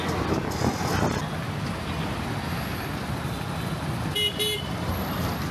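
Street traffic heard from inside a moving auto-rickshaw, its engine running steadily. A vehicle horn gives two short toots in quick succession about four seconds in.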